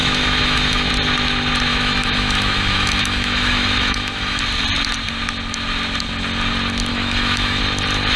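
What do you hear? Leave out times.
Yamaha Cygnus scooter's single-cylinder engine running on the move.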